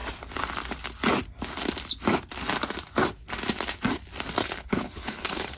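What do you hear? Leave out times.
Hands stretching, folding and squeezing a clay fizz slime (buttery clay slime mixed into snow fizz): a dense, irregular sizzly crackle of small pops as the slime is inflated and pressed.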